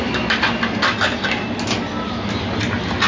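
A steady low mechanical hum, with several short light clicks and scrapes over it, the last and longest near the end.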